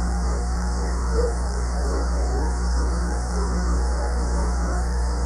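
Steady electrical mains hum on the recording, a low buzz with many overtones. Under it, a faint, distant voice of an audience member asks a question away from the microphone.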